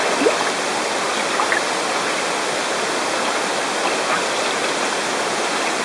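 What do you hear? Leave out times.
Kayak paddle strokes in calm water: the blades dip and pull with small splashes and drips, and a few light ticks, over a steady wash of water noise.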